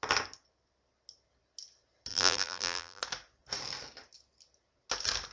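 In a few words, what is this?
pens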